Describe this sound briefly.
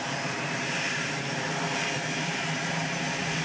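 Airbus H125 helicopter's Arriel turboshaft engine starting up.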